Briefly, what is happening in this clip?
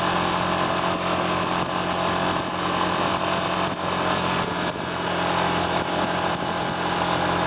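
ATV engine running steadily at cruising speed, heard from on board along with wind and gravel-road rumble.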